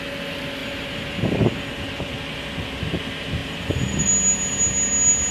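Jeep Wrangler Rubicon crawling slowly down slickrock, its engine a steady low hum, with a few dull knocks, the loudest about one and a half seconds in, as the front tyre works toward the edge of a rock crack.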